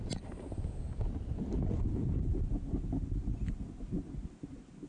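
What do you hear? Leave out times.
Low, irregular rumbling and knocking on a GoPro action camera's microphone, the wind and handling noise of the camera being carried and moved.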